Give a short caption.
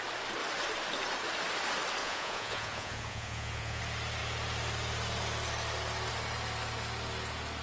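Rushing stream water.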